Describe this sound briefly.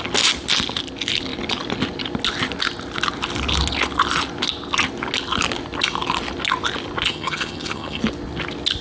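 Close-miked eating of sauce-coated fried chicken drumsticks: crunchy bites into the crispy coating and chewing, with many sharp crunches throughout.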